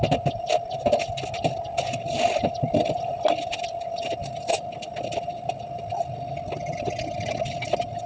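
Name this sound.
fruit handling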